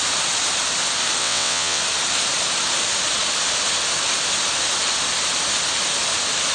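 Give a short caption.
Waterfall with several streams pouring down a rock face into pools: a steady, bright rush of falling water that does not change.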